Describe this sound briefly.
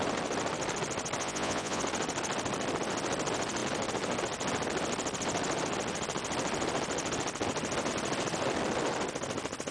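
Helicopter in flight heard from inside the cabin: a loud, steady mix of engine and rotor noise with rushing wind and a fast flutter.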